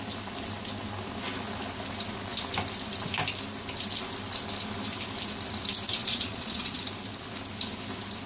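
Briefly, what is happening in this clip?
Flour-battered chicken wings deep-frying in hot oil in a stainless steel wok.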